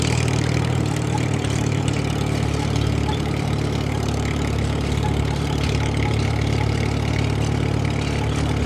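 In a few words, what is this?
engine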